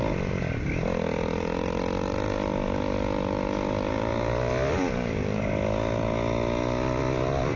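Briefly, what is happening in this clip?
KTM 500 EXC-F dirt bike's single-cylinder four-stroke engine running as the bike is ridden, its revs rising and falling with the throttle.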